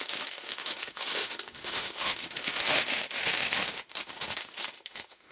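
Plastic packaging of a vacuum-packed item crinkling and rustling as it is handled and opened, busiest in the middle of the stretch.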